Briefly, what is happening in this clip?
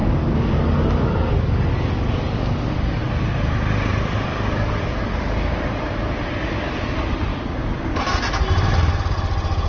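Street traffic with a motorcycle engine running steadily at idle underneath, the low hum of the Royal Enfield Himalayan's single-cylinder engine.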